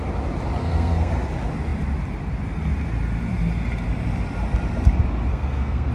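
Steady low outdoor rumble with distant traffic, and one short knock about five seconds in.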